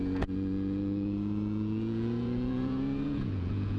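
Honda 919's inline-four engine pulling under throttle, its pitch rising slowly for about three seconds, then falling sharply and settling lower. A single sharp click about half a second in.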